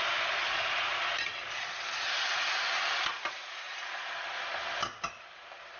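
Raw pork chunks sizzling in a hot stainless steel frying pan as they are stirred with a metal spoon. Four sharp clinks of the spoon against the pan stand out, and the sizzle grows quieter in the second half.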